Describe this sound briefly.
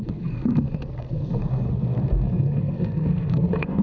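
Muffled underwater rumble of swimming-pool water picked up by a submerged camera, with scattered small clicks and pops from bubbles and swimmers' movement.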